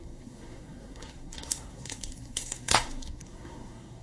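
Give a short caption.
Close-miked eating sounds: boiled crab leg shells cracked and snapped by hand, with chewing and a fork clicking.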